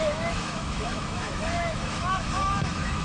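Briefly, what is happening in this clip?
Open-air football pitch ambience: faint, distant shouts from players and a steady low hum.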